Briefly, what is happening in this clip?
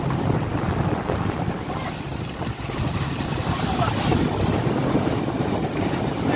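Wooden purse-seine fishing boat running at sea: a steady low engine drone under wind buffeting the microphone and sea water rushing and splashing along the hull.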